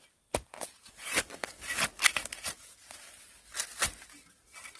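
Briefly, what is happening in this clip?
A rudimentary hand tool cutting and prying into grass turf and soil: irregular sharp strikes and short scraping bursts.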